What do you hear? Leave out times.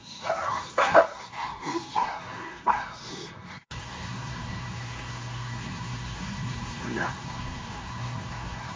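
A man laughing loudly in bursts, with other excited voices.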